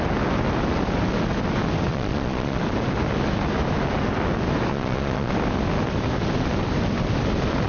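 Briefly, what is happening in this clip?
Rainbow Aircraft Cheetah light aircraft in flight: steady wind rush on the microphone mixed with the drone of its propeller engine.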